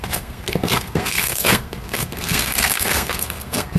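Foam-bead slime squeezed and kneaded by hand: the foam beads crunch and trapped air bubbles pop in a run of irregular crackles.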